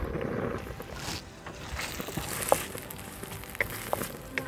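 Wind buffeting the microphone as a low rumble, over sliced onion and carrot frying in oil in a steel wok. A few light taps of a wooden spatula against the wok come in the second half.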